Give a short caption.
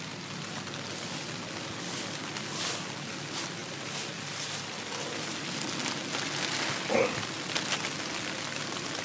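Steady rain falling, with scattered sharp ticks of drops striking close by.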